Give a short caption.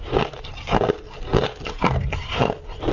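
Close-miked hard ice being bitten and chewed.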